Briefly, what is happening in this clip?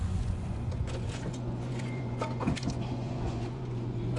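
A low rumble.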